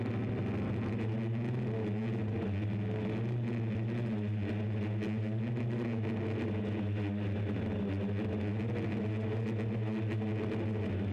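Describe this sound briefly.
Hexacopter's six brushless motors and 10-inch propellers buzzing loud and close to the onboard camera in flight.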